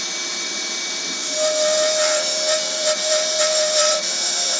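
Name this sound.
wood lathe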